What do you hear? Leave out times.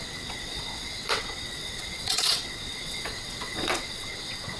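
Scattered knocks and clacks as the opened inverter's metal case is handled and turned around on the bench, about eight in all.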